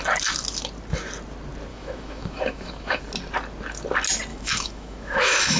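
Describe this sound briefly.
A person slurping spicy stir-fried instant noodles in several loud, hissing slurps, with wet chewing and small mouth clicks between them.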